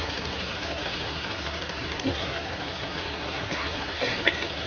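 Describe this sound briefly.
Steady low background noise of the venue with faint, indistinct voices and a few brief small sounds.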